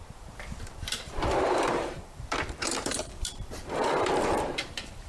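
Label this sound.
tool chest drawer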